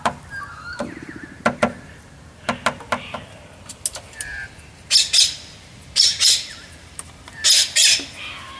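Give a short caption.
A young Australian magpie pecks at maggots in a plastic wheelie bin: a string of sharp beak taps.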